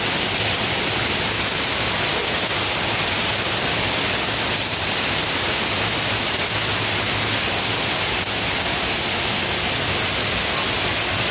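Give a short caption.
Steady rain from a tropical storm pouring down on lawn and trees.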